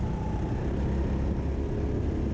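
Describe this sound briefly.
Go-kart engine heard from the driver's seat, running continuously under throttle as the kart laps the track, its note shifting as the driver accelerates and lifts for corners.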